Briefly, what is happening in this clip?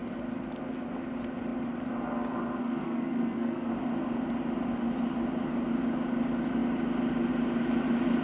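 Convoy of preserved diesel locomotives running light (Class 55 Deltic, Class 52 Western and Class 42 Warship), approaching with a steady engine drone that grows louder.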